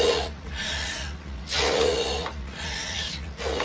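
A large latex balloon being blown up by mouth, three long breaths pushed into it about two seconds apart with quick inhalations between. The balloon is nearly full and close to bursting.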